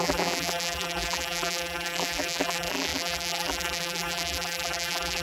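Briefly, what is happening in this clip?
Steady light rain falling, an even hiss of drops, with a few soft louder swells and some sharp clicks here and there.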